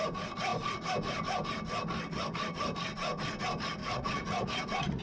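Hacksaw cutting across a stainless steel touch-hole liner screwed into a flintlock barrel, sawing along the liner's groove in quick, even strokes, several a second, until it stops shortly before the end.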